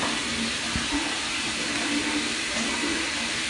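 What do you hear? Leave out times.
Tap water running steadily into a bathtub, an even hiss.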